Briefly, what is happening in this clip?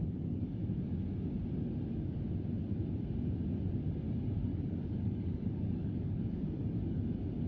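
Steady low rumble of a jet airliner's engines and rushing air, heard inside the passenger cabin during the climb after takeoff.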